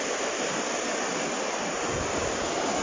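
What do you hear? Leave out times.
Waterfalls pouring over rock ledges into a pool, giving a steady rushing sound of falling water.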